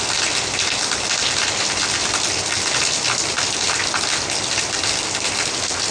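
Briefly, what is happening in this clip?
Steady heavy rain: a dense hiss of falling drops with many small ticks, and rainwater runoff splashing onto wet tiled paving.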